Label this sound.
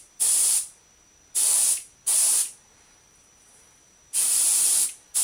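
airbrush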